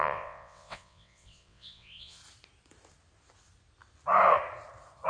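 Roe deer barking: three short, harsh barks, one at the start and two close together about four seconds in. Faint bird chirps sound in the gap between them.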